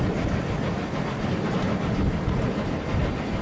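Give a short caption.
Massey-Ferguson 2190 large square baler running on its tractor: a steady mechanical clatter over a low engine rumble.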